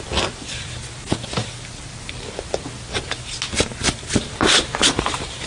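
A tight-corner leather edger scraping lightly along the edge of a holster's slot, then a few sharp clicks of hand tools being set down and picked up on a workbench, the loudest about four and a half seconds in.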